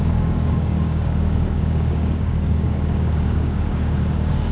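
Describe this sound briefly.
Side-by-side UTV engine running steadily under load as it climbs a steep paved road, with a constant low drone.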